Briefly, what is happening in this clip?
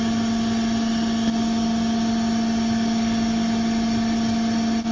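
Steady machine hum from a small motor, whirring with a few fixed tones.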